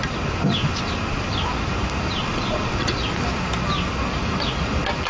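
Small birds chirping in the background, short falling chirps scattered throughout, with a soft knock about half a second in and two sharp clicks about four and a half seconds in.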